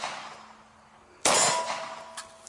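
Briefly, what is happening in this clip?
Three pistol shots.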